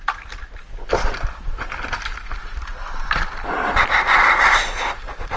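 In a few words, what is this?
unicycle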